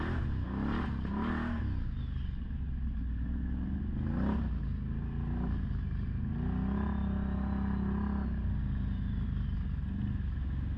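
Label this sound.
ATV engine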